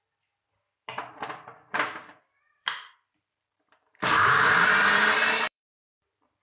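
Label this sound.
mixer grinder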